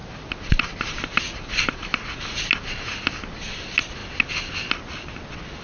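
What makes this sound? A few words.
cat paws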